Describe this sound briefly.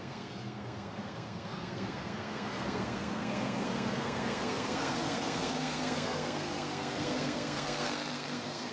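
Several factory stock dirt-track race cars running at speed, their engines a steady droning mix.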